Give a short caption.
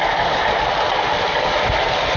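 MTH DCS model subway train running on three-rail O-gauge track: a steady hum and rattle of motor and wheels, with irregular soft clicks as the cars roll over the track joints.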